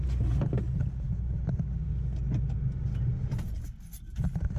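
Car cabin noise: a steady low engine and road hum from the moving car, fading about three and a half seconds in, with scattered light clicks and taps throughout.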